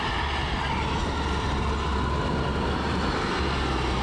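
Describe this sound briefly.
Diesel engine of a SKOT eight-wheeled armoured carrier, an air-cooled Tatra V8, running hard under load as the vehicle drives through mud, giving a loud, steady rumble.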